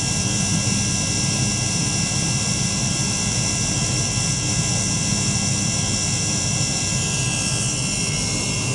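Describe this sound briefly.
Small DC-motor liquid-circulation pump running steadily, a continuous mechanical drone with a high whine. Now and then, faint high tones glide up and down over it.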